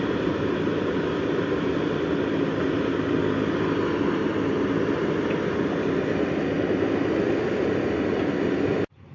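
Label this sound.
backhoe loader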